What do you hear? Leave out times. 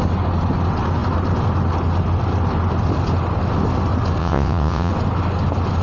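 Steady noise of a moving car heard from inside the cabin: a low, even rumble of road and wind noise, with wind buffeting the microphone.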